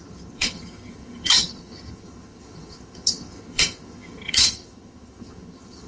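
Spyderco Shaman folding knife being flicked open and shut by hand, its blade and compression lock clicking sharply with each open and close, six clicks in about five seconds.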